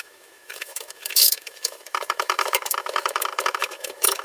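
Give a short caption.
Stringing a tennis racquet on a drop-weight stringing machine: Volkl Cyclone polyester string pulled and fed through the frame in repeated rustling, scraping runs, with scattered sharp clicks and knocks from the clamps and machine.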